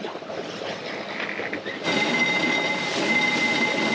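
Wind and water rushing past a sailboat under way. About one and a half seconds in, the sound jumps to a louder rush with a steady high whine running through it.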